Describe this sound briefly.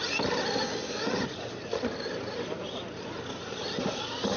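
Radio-controlled monster trucks racing on a dirt track: a steady whine of their motors and the hiss of tyres on loose dirt, with a few sharp knocks as they hit ramps and land.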